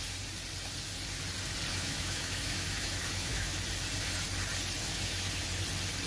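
Marinated beef pieces sizzling steadily as they fry in butter in a nonstick pan. The meat is in its early browning (bhuna) stage, just starting to change colour.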